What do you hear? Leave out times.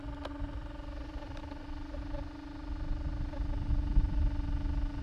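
Wind rumbling on the microphone over a steady whine, with a few sharp clicks and knocks as hands work on an Arrma Typhon RC buggy.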